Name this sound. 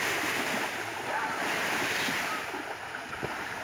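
water splashing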